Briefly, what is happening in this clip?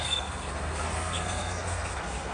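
Bulldozer's diesel engine running steadily under load, a deep drone with dense metallic clatter from its steel tracks.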